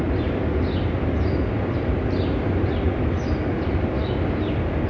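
Steady low background rumble, with a bird repeating a short falling chirp about twice a second.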